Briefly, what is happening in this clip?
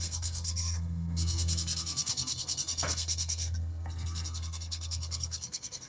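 Felt-tip marker scribbling on paper in rapid back-and-forth strokes, colouring in a shape. The scratching comes in three spells.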